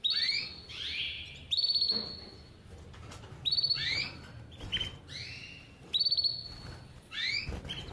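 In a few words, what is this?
finch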